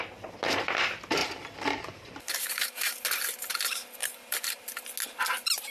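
Paper instruction sheets rustling as they are handled. After an abrupt cut come a series of sharp clicks of plastic model-kit parts being snipped from their runners with nippers and handled, with a brief high chirping near the end.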